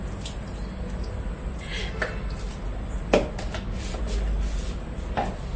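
A few light knocks and clatters of a plastic mug and bucket being handled while water is scooped, the sharpest about three and a half seconds in, over a steady low hum.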